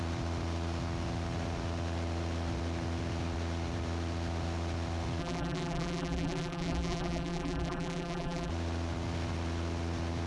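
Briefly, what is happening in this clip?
Cessna 172's piston engine and propeller running steadily in flight: a constant drone with a strong low hum and an even hiss of air noise, unchanging throughout.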